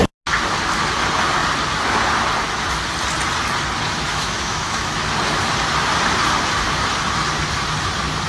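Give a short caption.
Heavy storm rain and wind, an even rushing hiss of downpour.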